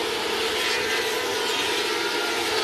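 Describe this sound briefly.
A pack of 600cc micro sprint cars racing, their high-revving motorcycle engines running together in a steady, loud drone. Several engine pitches rise and fall as the drivers get on and off the throttle.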